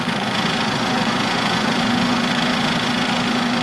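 Kitchen range-hood fan running steadily over the stove: an even, loud hiss with a constant low hum.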